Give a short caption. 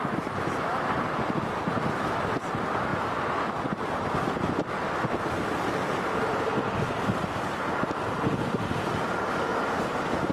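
Airbus A330-300 airliner on final approach.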